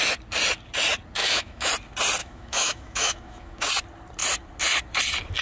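Aerosol can of silicone lubricant sprayed in short hissing bursts, about three a second with a brief pause midway, into the rubber seal around a sliding-door window to cure a squeaking glass.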